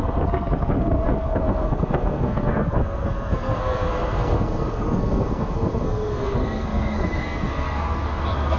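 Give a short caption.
Wind rushing over the handlebar microphone and fat tyres rumbling on pavement as a Juiced fat-tire e-bike rides fast, with the electric motor's whine slowly falling in pitch as the bike slows from about 29 mph.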